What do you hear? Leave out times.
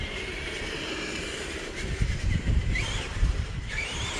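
Electric motor of a small radio-controlled car whining, rising and falling in pitch again and again as it speeds up and slows down.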